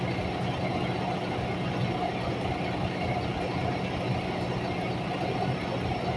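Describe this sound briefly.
Semi truck's diesel engine idling steadily, with no revving.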